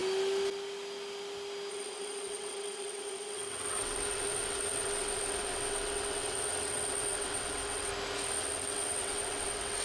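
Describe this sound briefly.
Sander thicknesser (drum sander) motor starting up.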